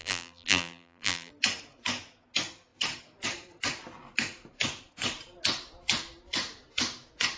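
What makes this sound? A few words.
hammer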